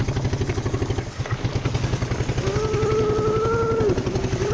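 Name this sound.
engine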